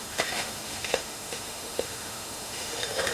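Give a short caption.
Molten brass being poured from a steel crucible into sand moulds: irregular clinks and knocks of the crucible and its lifting bail, with one brief metallic ring, and crackling and sizzling as the hot metal meets the sand.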